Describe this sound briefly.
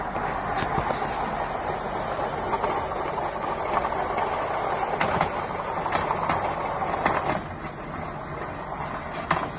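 Bandai Spacewarp marble roller coaster running: steel balls roll steadily along the plastic track and swirl around the plastic funnels over the whir of its small electric lift motor, with scattered light clicks as balls knock against the track.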